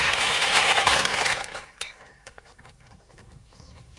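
A loud crashing clatter of many small impacts that dies away about two seconds in, followed by one sharp clink and a few faint scattered clinks and tinkles.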